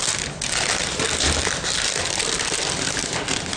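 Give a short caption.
Sterile supply packaging being opened and handled, crinkling and rustling in short, irregular crackles.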